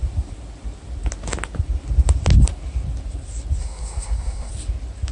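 Low outdoor rumble with a few scratchy clicks and rustles, bunched about a second and a half and two seconds in.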